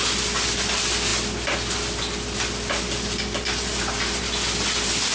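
A few faint, irregularly spaced clicks over a low steady hum, with a short rustle near the end.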